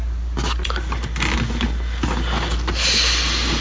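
Cardboard shipping box being handled close to the microphone: scattered light taps and crinkles, then a short scraping rustle about three seconds in.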